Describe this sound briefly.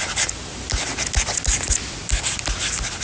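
Stylus tip tapping and scratching on an iPad's glass screen during handwriting.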